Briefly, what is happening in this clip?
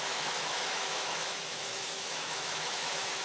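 MIG welding arc crackling and hissing steadily as a bead is run on a steel beam.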